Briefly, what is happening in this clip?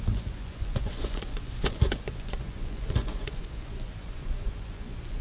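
Light plastic clicks and taps of a Lego minifigure and a small accessory being handled, as fingers try to snap macrobinoculars onto the figure's helmet; the clicks come irregularly.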